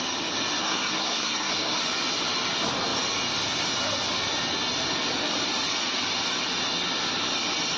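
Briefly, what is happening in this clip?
Wood-fired furnace burning logs hard in its firebox, a loud steady rushing roar.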